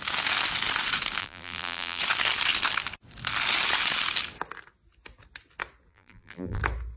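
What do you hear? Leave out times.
Slime and clay handled by hand at close range.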